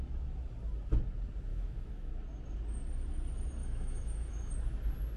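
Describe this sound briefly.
Street traffic noise.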